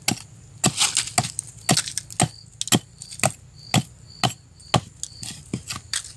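Repeated sharp chopping strikes of a small metal-bladed hand tool into a mango tree trunk, about two a second and unevenly spaced. The wood is being cut away to reach stem borer grubs tunnelling inside.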